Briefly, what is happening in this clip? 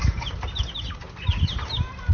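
Chicks peeping.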